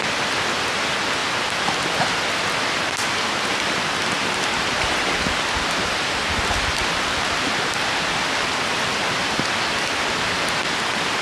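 Steady soft hiss of outdoor ambience, with a few sharp clicks of a knife and fork against a frying pan as meat is cut in it; the loudest click comes about three seconds in.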